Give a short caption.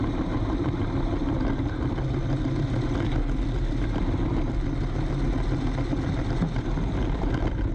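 Lego train running along plastic track: a steady, loud mix of motor and wheel noise, picked up close by a camera riding on the train.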